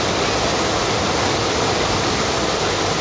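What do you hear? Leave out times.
Steady rush of river water pouring over a rocky ledge in a small rapid, a continuous even noise with no let-up.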